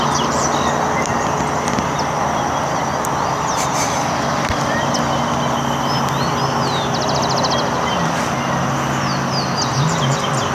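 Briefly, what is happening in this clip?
Small birds chirping repeatedly over a steady background hiss.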